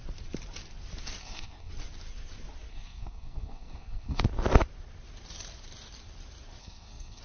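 Scratchy rustling and rubbing on soft fabric, with a brief louder rub and thump about four and a half seconds in, then fainter rustling.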